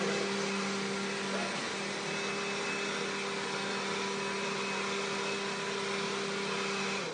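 Countertop blender running at steady high speed, blending a mayonnaise, chile and shallot sauce. It is switched off about six and a half seconds in, and the motor winds down quickly.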